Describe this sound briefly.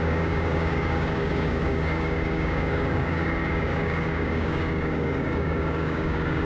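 Ski-Doo Expedition Xtreme snowmobile running under way along a trail, its engine held at a steady speed with track noise.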